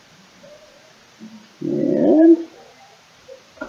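A domestic cat meowing once, a single pitched call just under a second long about two seconds in, rising then falling in pitch; otherwise quiet room tone.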